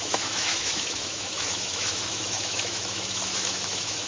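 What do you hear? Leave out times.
Shallow creek water trickling while a wooden branch scrapes and prods through wet leaves and mud in the creek bed, with scattered sharp clicks and knocks from the stick.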